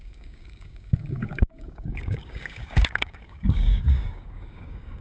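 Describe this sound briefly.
Water sloshing and gurgling around the microphone.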